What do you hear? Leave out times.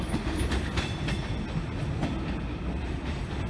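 X'Trapolis electric suburban train pulling away and accelerating: its traction motors give a whine that rises in pitch in several steps, over the rumble and clickety-clack of its wheels on the rails.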